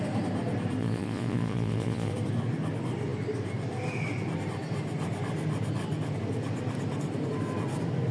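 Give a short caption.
Coloured pencil scratching back and forth on paper, colouring in a drawing.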